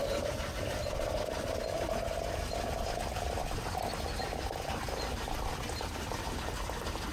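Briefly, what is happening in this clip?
Water running from a brass samovar's tap into a glass teapot, its filling note rising slowly as the pot fills.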